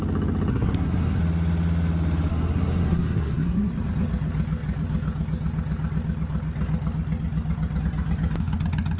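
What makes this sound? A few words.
motorcycle engine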